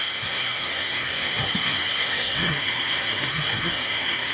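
Ghost box (spirit box) radio giving out steady hissing static through its small speaker, with a few faint, brief low-pitched fragments in the middle.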